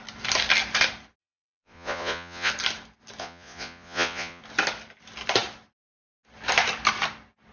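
Packaging rustling and crinkling as items are handled and unwrapped, in several bursts of crackle and clicks with short pauses between them.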